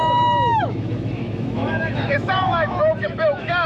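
Idling cars, a Dodge Charger SRT8 and a Ford Mustang, give a steady low rumble under loud voices. A man's long drawn-out call through a megaphone comes in the first second, and shouting follows in the last two seconds.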